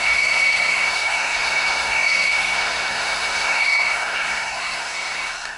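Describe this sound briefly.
Handheld heat gun blowing hot air to shrink non-slip heat shrink tubing: a steady rush of air with a high whine.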